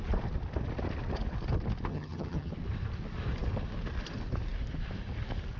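Wind buffeting the camera microphone over the rumble of a mountain bike rolling fast down a dirt trail, with frequent small clicks and rattles from the bike and the ground.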